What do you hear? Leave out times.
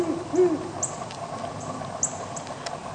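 Great horned owls hooting.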